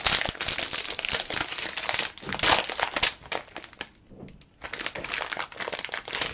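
Plastic snack packaging crinkling and crackling as it is handled while a fish-shaped wafer is pulled out, with a short lull about halfway through.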